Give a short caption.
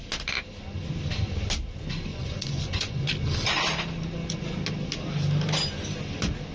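Sharp metal clicks and taps at irregular intervals as small rivets are handled and fitted into a truck clutch plate's friction lining and tapped with a hammer.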